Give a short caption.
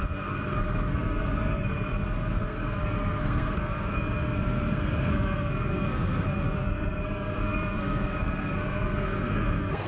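Light helicopter hovering.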